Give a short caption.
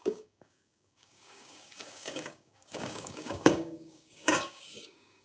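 Plastic food containers and a cooking pot being handled: a few sharp knocks and clatters of lids and pot, with a soft rustle of the carrying bag between them.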